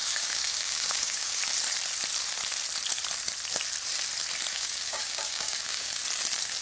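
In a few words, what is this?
frying bacon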